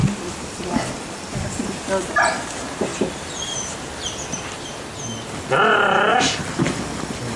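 A single loud cry, about half a second long, about five and a half seconds in. Small birds chirp faintly before it.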